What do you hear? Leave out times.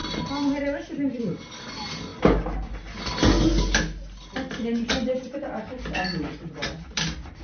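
Knife cutting and scraping at the white plastic nozzle of a sealant tube against a granite countertop: a long series of short, sharp clicks and scrapes.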